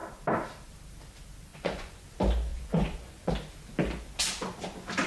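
Knocks on a door, three quick raps right at the start. They are followed by a run of duller thuds, about two a second, with a sharper clack near the end.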